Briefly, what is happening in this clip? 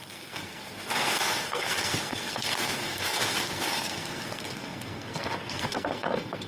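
A blade hacking and scraping into dry, leaf-littered soil in a few rough bursts, with leaves crackling.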